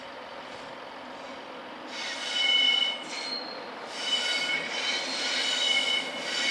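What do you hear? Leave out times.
Class 91 electric locomotive and its coaches rumbling slowly round a sharp curve.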